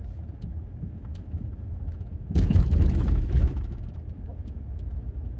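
Minivan driving slowly on a dirt forest road, heard inside the cab: a steady low rumble of engine and tyres with faint scattered ticks. About two and a half seconds in there is a louder, rougher burst of road noise lasting about a second.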